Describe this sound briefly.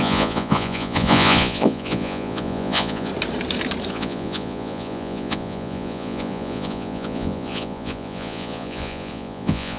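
Hands handling an aftermarket carbon-fibre seat heater pad and the seat's fabric cover.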